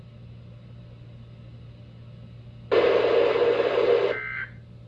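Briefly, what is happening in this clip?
Weather radio receivers sounding a faint steady hum and hiss.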